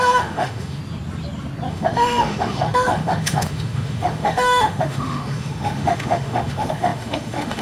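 Domestic chickens clucking in a string of short calls with runs of quick clucks between them, and a few brief splashes of water in an aluminium basin where a squid is being washed.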